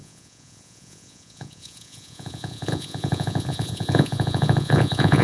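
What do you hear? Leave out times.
Chinese dwarf hamster running in a plastic exercise wheel, which rattles quickly as it spins.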